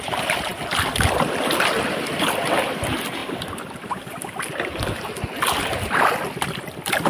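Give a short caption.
Water sloshing against the hull of a small fishing boat at sea, in uneven swishes, with wind on the microphone and a few light knocks.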